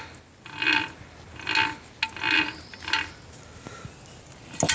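Spur gears of a Lima four-speed gearbox clattering as its input pulley is turned by hand in second gear. The clatter comes in short spells a little under once a second, and a single sharp metallic click follows near the end.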